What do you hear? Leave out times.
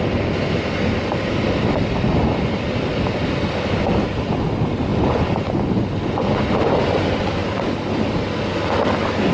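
Honda Ridgeline's V6 engine running under load as its tyres scrabble on loose gravel and rock, with scattered clicks of stones, while it struggles for grip on a rocky ledge on highway tyres. Wind buffets the microphone.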